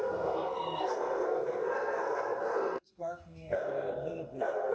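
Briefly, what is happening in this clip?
Many dogs barking at once in shelter kennels, a continuous loud din of overlapping barks.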